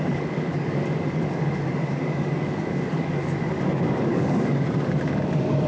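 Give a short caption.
Steady low hum and hiss of a vehicle heard from inside.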